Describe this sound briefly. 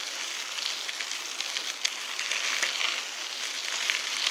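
Mountain bike tyres rolling over a gravel dirt road: a steady crunching hiss with small ticks of stones.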